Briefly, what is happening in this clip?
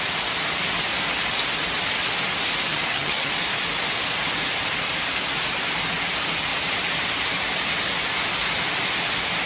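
Steady rain falling on forest foliage, an even hiss with a few louder single drops.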